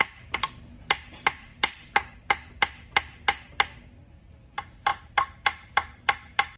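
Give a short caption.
A hammer tapping on an automatic transmission's metal case to loosen a part for removal: a couple of single strikes.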